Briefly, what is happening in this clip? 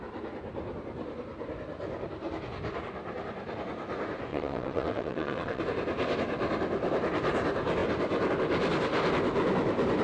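LSWR S15 4-6-0 No. 506, a steam locomotive, working a passenger train, growing steadily louder as it approaches.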